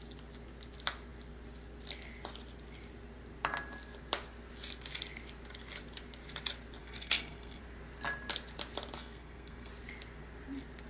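Frozen lemon juice cubes being twisted out of a plastic ice cube tray and dropping into an Iwaki heat-resistant glass bowl: scattered irregular clicks and clinks, a few with a short glassy ring.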